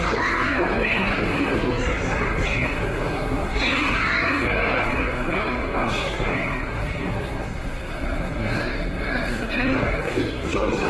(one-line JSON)
{"title": "Laoximen Station, Shanghai - in the Station", "date": "2013-12-02 13:10:00", "description": "walking in the Laoximen Station, Binaural recordings, Zoom H6+ Soundman OKM II", "latitude": "31.22", "longitude": "121.48", "altitude": "13", "timezone": "Asia/Shanghai"}